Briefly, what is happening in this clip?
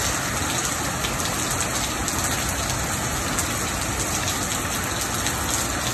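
Steady rain falling on a wet porch and street, an even wash of noise with scattered louder drops.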